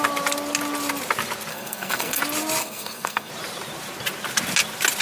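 Metal handlebar and clamp of a homemade scooter being handled and turned: light metal clicks and rattles, with a squeak at the start lasting about a second and a shorter rising squeak about two seconds in.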